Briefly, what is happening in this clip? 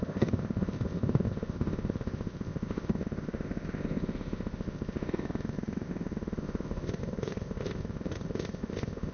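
Mini bike's small engine running steadily while being ridden, its pitch rising a couple of times as it speeds up.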